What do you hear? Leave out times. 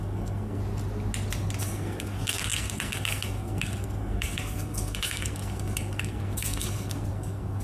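Cockatiel eating seed from an acrylic feeder: irregular bursts of crisp crunching and clicking as seeds are cracked and husked and the beak knocks about the seed tray.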